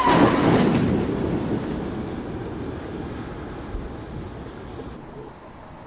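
A sudden loud splash-like rush of noise, with a short tone in it that rises and falls, dying away over about three seconds into a steady rushing of river water and wind.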